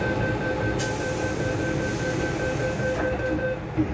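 MTR M-Train door-closing warning: rapid steady beeping for about three and a half seconds, with a hiss setting in about a second in, then the train doors shutting with a short thump near the end.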